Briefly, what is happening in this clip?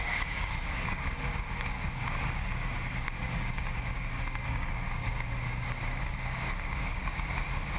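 Subaru WRX STi's turbocharged flat-four engine running hard on track, heard from a front-bumper mount under steady wind and road noise.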